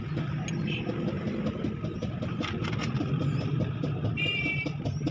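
Steady low hum of an engine running nearby, with light metallic clicks and taps of hand tools on the cylinder head's rocker arms during tappet adjustment. A brief high squeak comes about four and a half seconds in.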